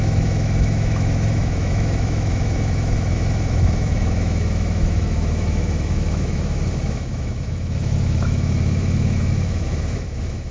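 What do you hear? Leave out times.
A touring motorcycle's engine running steadily on the move, heard from the rider's seat with wind rush over the fairing. The engine note dips briefly a few times as the throttle eases.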